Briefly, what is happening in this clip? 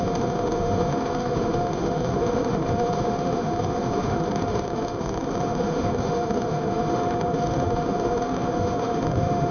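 MIG welding arc running a root pass on a horizontal groove joint, a steady crackling hiss without a break, with a steady hum underneath.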